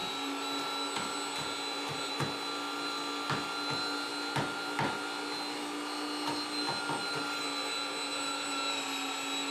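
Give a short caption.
Big Boss Swirlio frozen fruit dessert maker's electric motor switching on.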